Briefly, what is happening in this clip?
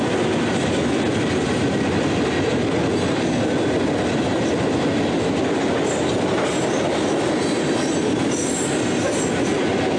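Cars of a mixed freight train rolling steadily past: loud, even running noise of steel wheels on rail, with brief high squeaks now and then.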